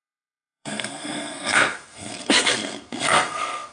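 A dog barking three times, a little under a second apart, loud and sharp.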